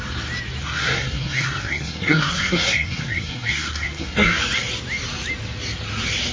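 A bird singing a long run of quick, identical rising chirps, about three a second, over a steady low rumble. A few short low thumps come in the middle and are the loudest sounds.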